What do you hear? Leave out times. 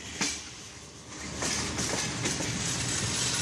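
Wheels of a moving Rajdhani Express passenger coach running over rail joints and points, with an irregular clickety-clack over a steady rumble, heard from an open coach door. The loudness dips briefly a few times.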